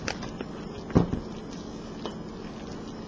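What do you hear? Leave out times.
Wooden spoon knocking and scraping against a stainless steel pot as pasta soup is scooped out.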